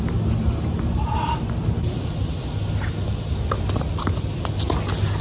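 Tennis rally on a hard court: a string of sharp ball impacts, racket hits and bounces, starting about three seconds in, the loudest a near hit about a second before the end. A short squeak sounds about one and a half seconds in, over a steady low hum.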